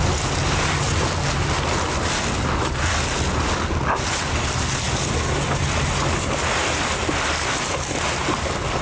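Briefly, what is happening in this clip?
Young bulls chewing and tearing mouthfuls of fresh elephant grass close to the microphone: a steady run of crunching and rustling of the grass stalks.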